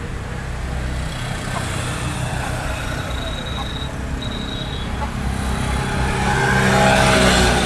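A motor vehicle passing on the road, its engine and tyre noise building to loudest about seven seconds in and then fading, over a steady low rumble.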